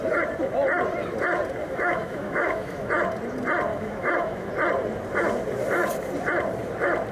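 German shepherd dog barking steadily at a trial helper, about two evenly paced barks a second. This is the hold-and-bark guarding of a protection-work trial.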